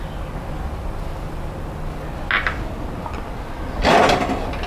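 Brief clatters of kitchen utensils being handled beside an iron tawa: a short one about two and a half seconds in and a louder one about four seconds in, over a low steady background.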